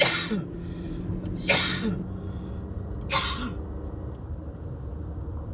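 A person sneezing three times, about a second and a half apart, each a short voiced catch followed by a loud burst of breath. Under it runs the steady hum of the car's engine and road noise inside the cabin.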